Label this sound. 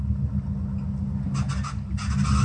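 truck engine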